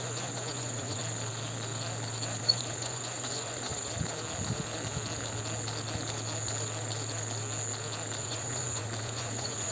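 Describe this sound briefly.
Steady high-pitched chirring of insects such as crickets over a low steady hum.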